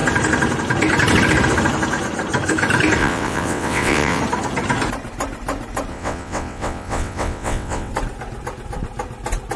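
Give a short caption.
Vehicle engine sounds laid over the pictures.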